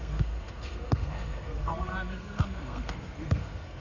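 A football kicked back and forth on grass: four sharp thuds of a boot striking the ball, the loudest about a second in and near the end. A voice calls out briefly in the middle.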